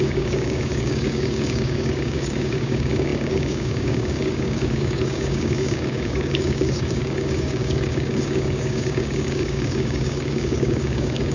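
Two small battery-powered motors spinning under water, giving a steady hum along with the churning of two swirling whirlpools.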